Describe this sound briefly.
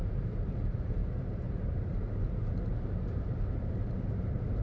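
Steady low rumble of road and engine noise inside a car cruising at highway speed.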